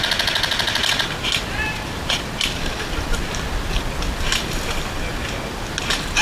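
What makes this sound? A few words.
airsoft gun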